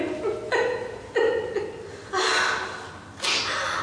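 Women sobbing and wailing in about four separate bursts, with noisy gasping breaths between them.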